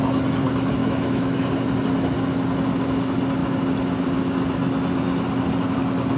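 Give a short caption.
Reef aquarium pumps and water circulation running: a steady hum with one constant low tone over an even hiss.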